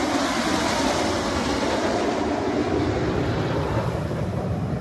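A formation of F/A-18 Super Hornet jets flying past low overhead: a loud, steady jet roar.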